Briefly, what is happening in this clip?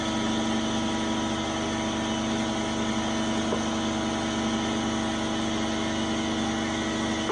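Schön hydraulic beam cutting press with its pump motor running, a steady hum throughout.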